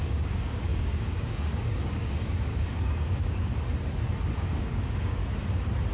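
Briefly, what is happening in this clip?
Double-stack intermodal well cars rolling past with a steady low rumble.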